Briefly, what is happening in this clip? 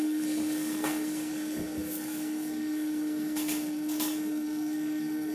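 Steady single-pitched hum from a self-playing accordion cabinet's machinery, with a few faint clicks.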